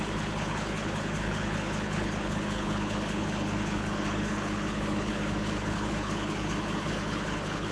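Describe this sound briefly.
Wood-Mizer bandsaw sawmill machinery running.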